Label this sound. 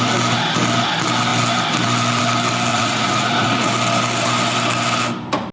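arc welder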